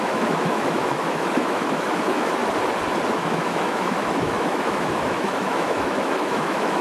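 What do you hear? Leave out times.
Shallow river rushing over rocks, a steady wash of flowing water.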